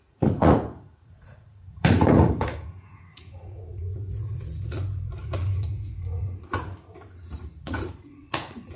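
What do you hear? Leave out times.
Pliers and wire strippers working electrical cable at a wall box: a long run of irregular clicks, snips and light knocks.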